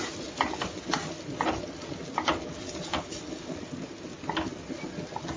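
Spatula stirring semolina with vegetables in a non-stick kadhai over the flame: a soft sizzle under irregular scrapes and taps of the spatula against the pan. This is the rava being dry-roasted for upma before the water goes in.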